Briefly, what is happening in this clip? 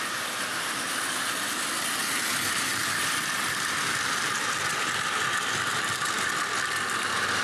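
Plarail battery-powered toy freight trains running on plastic track: a steady whirring of small motors and gears with the wheels and wagons rattling along the rails.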